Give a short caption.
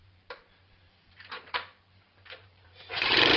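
A few light clicks.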